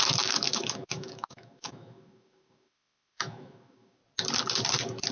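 Small packaging handled at close range: rustling and light clicks of card and plastic in two short spells, with a few lone clicks and a quiet gap of about a second and a half between them.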